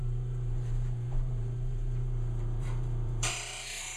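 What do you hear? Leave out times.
RBG blade grinder's electric motor running with a steady hum.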